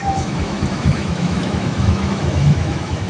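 Steady low rumble of a motor vehicle running in the background, with a short metallic clink near the start.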